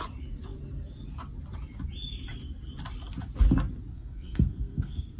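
A cat batting cherries around a countertop: scattered light taps and clicks of fruit and paw on the hard surface, with one louder thump about three and a half seconds in.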